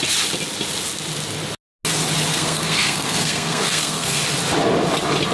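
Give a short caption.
Rice noodles sizzling and frying in a hot, smoking wok, stirred with a metal spatula that scrapes and clicks against the pan many times.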